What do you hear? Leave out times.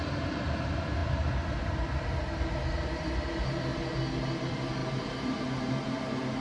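A steady, dense drone of many sustained tones over a low rumble, holding an even level throughout.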